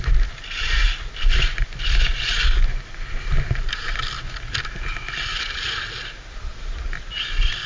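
RC trophy truck driving through snow in short bursts of throttle: its motor whine and tyres churning snow come and go several times. Irregular low thumps and rumble on the microphone run underneath.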